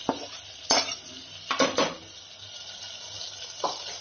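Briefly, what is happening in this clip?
Hot sesame-oil tempering of mustard seeds, cumin, dried red chillies and garlic poured from a kadai into mashed greens, sizzling loudly at once and slowly dying down.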